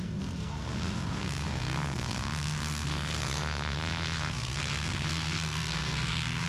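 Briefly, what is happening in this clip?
Motor engines running loudly and steadily, their pitch wavering up and down as they rev.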